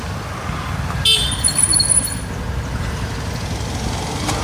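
Low, gusting wind rumble buffeting the phone's microphone, with a brief high-pitched chirp a little over a second in.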